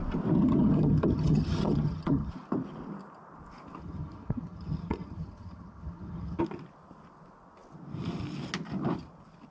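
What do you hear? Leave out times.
Wooden canoe bumping and scraping against shoreline rocks as it is landed, with a paddle and gear knocking on the hull.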